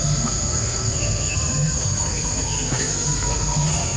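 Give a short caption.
Insects giving a steady high-pitched buzz.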